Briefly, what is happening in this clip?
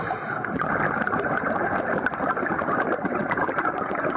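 A scuba diver's breathing through the regulator, heard underwater: a steady rushing and bubbling.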